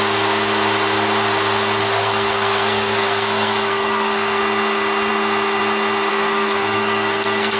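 Steady drone of a Fairchild Metro's Garrett TPE331 turboprop engines and propellers in cruise, heard in the cockpit as a low multi-tone hum over an even hiss. A few faint clicks near the end.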